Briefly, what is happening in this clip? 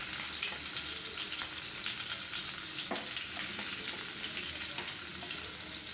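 Oil sizzling steadily in a frying pan, a dense crackle with a few louder pops, as marinated fish pieces shallow-fry.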